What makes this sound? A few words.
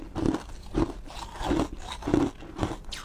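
ice chewing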